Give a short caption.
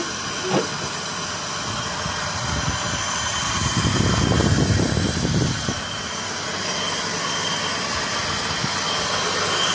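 Holden VX Commodore's 3.8-litre Ecotec V6 running, heard up close as the recorder moves around the car. It is loudest at the open engine bay, where the intake draws through a cone pod air filter.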